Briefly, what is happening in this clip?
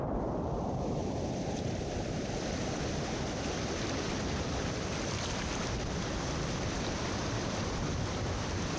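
Rushing whitewater of a river rapid, a steady even rush of water, with wind buffeting the camera microphone.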